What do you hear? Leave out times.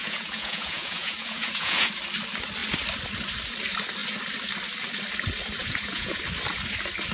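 Water trickling and running in a small creek beneath an ice-covered waterfall, a steady hiss.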